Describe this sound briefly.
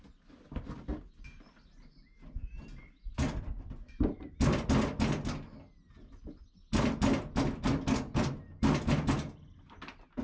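A plastic bucket full of sawdust being handled under a bandsaw mill: scattered knocks.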